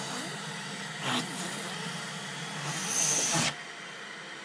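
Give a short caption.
Vacuum cleaner running with its hose nozzle held in a baby's mouth: a steady suction hiss that drops and surges in level several times as the mouth covers and uncovers the nozzle.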